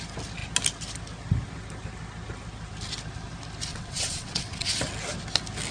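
Plastic spatula scraping and clicking against a plastic bowl as sticky homemade slime is stirred: an uneven run of short scrapes and small clicks.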